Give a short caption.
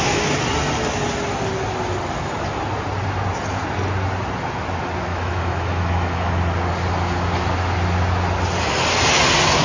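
Ready-mix concrete truck driving past.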